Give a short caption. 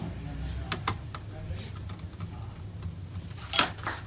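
Scattered small clicks and taps of a screwdriver and fingers handling parts on a bare laptop palmrest's metal and plastic frame.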